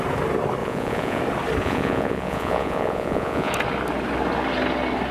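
Military helicopter flying, a steady loud rumble of rotor and engine noise; the low part of the rumble cuts off abruptly near the end.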